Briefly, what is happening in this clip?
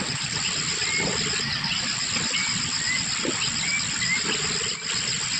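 Field ambience of a steady, high-pitched insect chorus with faint, scattered animal calls.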